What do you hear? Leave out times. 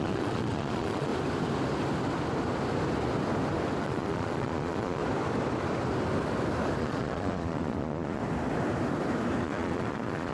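Fast mountain river rushing over rocks in white water: a steady, unbroken rush of water.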